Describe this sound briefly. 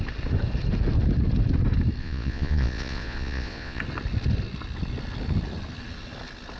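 Mountain bike descending a dirt singletrack: wind buffeting the microphone over a low rumble of tyres on dirt and loose stones, with scattered rattling clicks from the bike. The rumble swells and eases several times as the speed and terrain change.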